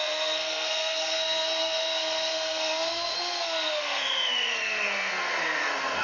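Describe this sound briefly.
RIDGID HC-450 hole-cutting machine's electric motor running steadily with a whine while its hole saw cuts a branch hole through a metal pipe.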